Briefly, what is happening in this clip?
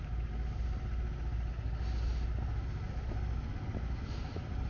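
Outdoor street ambience: a steady low rumble.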